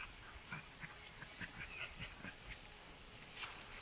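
Insects droning steadily at a high pitch, with a few faint short chirps scattered through.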